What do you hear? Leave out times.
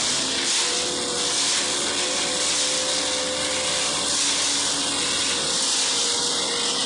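Ajax 4000 self-loading concrete mixer's diesel engine running loudly up close, with a steady droning hum.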